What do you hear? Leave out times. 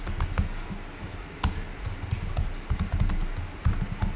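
Typing on a computer keyboard: a run of irregular key clicks as a short phrase is typed in.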